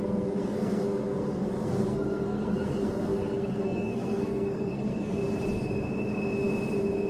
Bouin, France - rotating motor Wind turbine
Une Eolienne change d'axe, présence de grillons.
The wind turbine was about to change its axis.
Crickets at the end.
/Oktava mk012 ORTF & SD mixpre & Zoom h4n
19 July 2016, 14:20